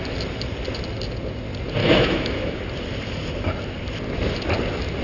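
Steady wind rushing over the microphone, with a brief louder swell about one and a half seconds in.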